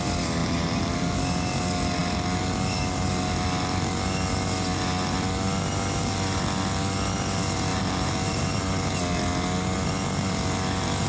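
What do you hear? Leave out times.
Brush cutter's small engine running steadily while cutting grass, its pitch wavering gently up and down as the cutting head swings through the grass.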